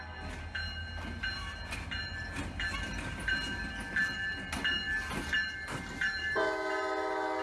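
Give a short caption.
EMD SD40-3 and GP38-2 diesel locomotives running light.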